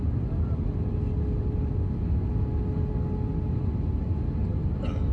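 Steady roar of an airliner's engines and rushing air heard inside the passenger cabin during the descent to land, with a steady tone running beneath it.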